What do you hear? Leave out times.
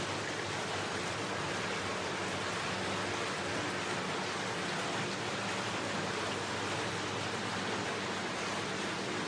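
Corner spa bath with its jets running, the water churning and bubbling steadily, with a steady low hum beneath it.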